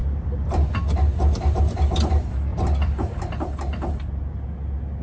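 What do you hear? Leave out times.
A failed air-start attempt on a Detroit Diesel 6-71 two-stroke bus engine.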